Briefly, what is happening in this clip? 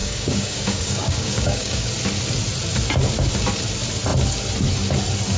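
Diced bacon sizzling steadily as it fries in a pan, with frequent knocks and scrapes of wooden utensils against the pans as it and the pasta are stirred.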